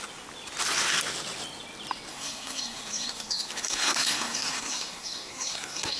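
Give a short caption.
Small blade of a Victorinox Swiss Army knife cutting notches into a wooden knife blank.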